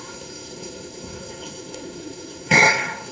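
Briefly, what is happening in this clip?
Onion, garlic and curry leaves sizzling in olive oil in a pot: a steady faint frying hiss.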